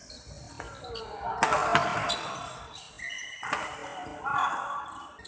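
Badminton rally on an indoor court: sharp racket strikes on the shuttlecock, the clearest about one and a half and three and a half seconds in, with short squeaks of shoes on the court floor and faint voices.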